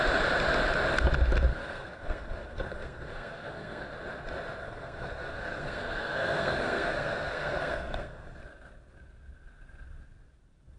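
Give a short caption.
Skis sliding and scraping over packed snow at speed, with wind rushing over the camera's microphone.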